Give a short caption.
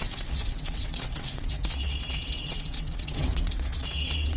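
Mustard seeds spluttering in hot oil in an iron kadai: a steady sizzle studded with many sharp pops, the tempering (tadka) stage of cooking.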